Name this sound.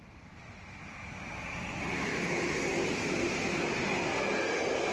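freight train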